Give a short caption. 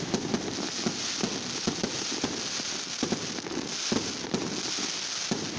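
Aerial fireworks bursting overhead into crackling stars.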